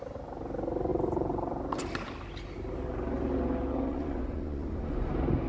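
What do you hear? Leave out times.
Tennis ball struck by racquets in a rally on a hard court.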